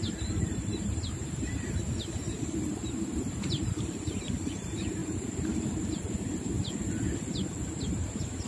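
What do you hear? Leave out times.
Outdoor riverbank ambience: a steady low rumble with scattered faint bird chirps and a constant thin high whine.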